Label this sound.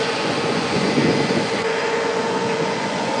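jet engine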